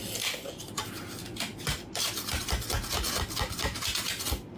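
Shell of a large mussel clicking and scraping as it is handled and its two halves worked apart, in scattered clicks that turn into a fast run of crackling clicks in the middle and a brief louder rustle near the end.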